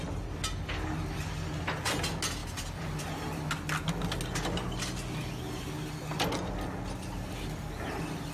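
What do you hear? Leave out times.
A crusher machine runs with a steady low drone while material breaks in its jaws with irregular sharp cracks and snaps.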